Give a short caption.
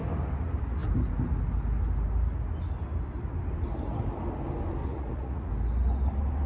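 Wind buffeting the microphone outdoors: a steady, uneven low rumble.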